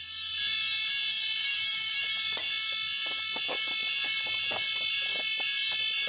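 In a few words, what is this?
fire alarm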